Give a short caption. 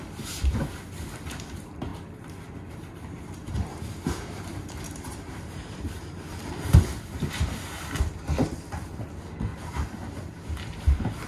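A cardboard box being handled and pried open: irregular knocks, scrapes and rustles of cardboard and packing.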